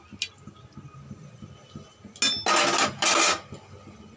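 Spatula stirring rice and water in a pressure cooker pot: a couple of faint clicks at the start, then a loud burst of scraping and clattering against the pot about two and a half seconds in.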